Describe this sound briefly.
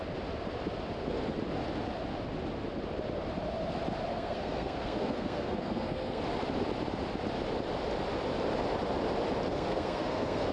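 Steady road noise of a moving car.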